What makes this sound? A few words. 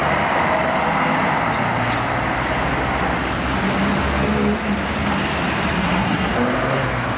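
traffic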